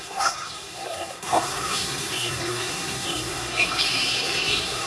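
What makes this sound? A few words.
limpkin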